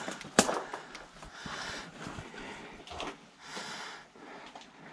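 A person breathing hard close to the microphone while scrambling over rock, breaths coming about once a second, with one sharp knock about half a second in.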